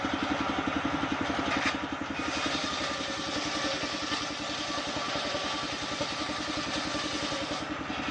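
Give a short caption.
Homemade engine-driven circular saw running, its large blade ripping lengthwise through a waru (sea hibiscus) log over a steady engine drone.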